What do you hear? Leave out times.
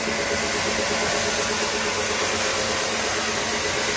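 Band sawmill running, with a steady motor hum under the hissing noise of the blade cutting through a log. The cutting noise swells and eases as the cuts go.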